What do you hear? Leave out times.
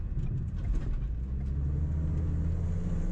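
Road and engine noise inside a moving ambulance's cab: a steady low rumble.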